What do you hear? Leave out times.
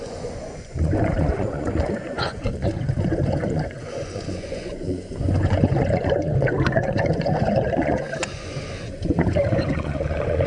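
Scuba diver breathing through a regulator underwater.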